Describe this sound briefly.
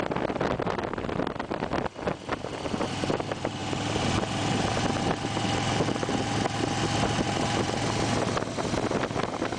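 2008 Harley-Davidson Fat Bob's V-twin engine running at road speed, mixed with steady wind rush on the microphone.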